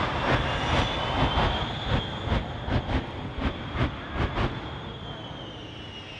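P-51 Mustang's Merlin V12 engine at high power as the plane climbs away low over the runway: a loud drone with a high whine and sharp cracks repeating two or three times a second. Near the end the sound fades and the whine drops in pitch.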